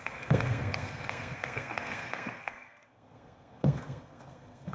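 Table tennis rally: the plastic ball clicking off the rackets and table in quick succession, about four clicks a second, then a single sharp knock near four seconds in.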